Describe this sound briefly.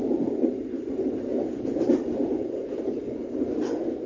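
Passenger train running along the track, heard from its rear end: a steady rumble of wheels on rail.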